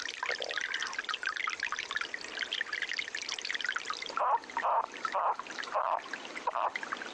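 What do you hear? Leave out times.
Lowland leopard frogs calling at night over a steady rush of flowing river water.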